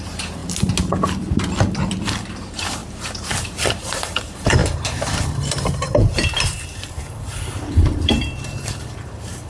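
Scattered knocks, scrapes and clinks of concrete pier blocks and metal post brackets being worked into place by hand, with a brief metallic ring about eight seconds in.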